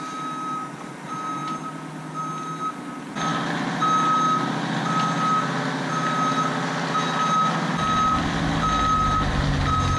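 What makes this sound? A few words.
dump truck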